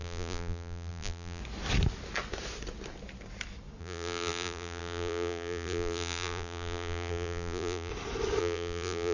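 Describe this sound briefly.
Pencil scratching in quick strokes across the paper of a spiral-bound sketchpad, held close to the microphone.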